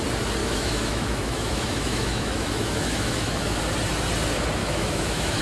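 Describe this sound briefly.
Plastic film recycling line running: steady, loud machinery noise with a low hum.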